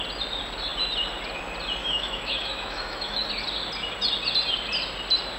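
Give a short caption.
Several songbirds singing together, a dense, unbroken stream of quick, high, twittering notes.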